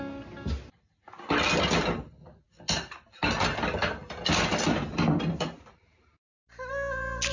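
Thin strips of walnut, cherry and hard maple clattering as they are dropped and tossed onto a workbench, a dense run of loud wooden clacks.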